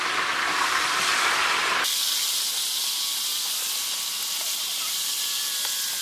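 Stingray pieces frying in a large pan of hot oil: a steady sizzle and hiss. About two seconds in it changes abruptly to a thinner, higher hiss.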